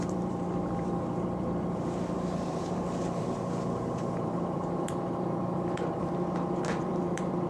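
A steady low hum of fixed tones, with five short sharp clicks spread through the second half.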